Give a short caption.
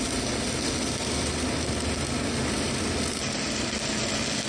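Pneumatic needle scaler hammering on a fresh weld bead on a steel pin spacer, knocking the slag off the weld. It runs continuously, and its sound shifts abruptly a few times.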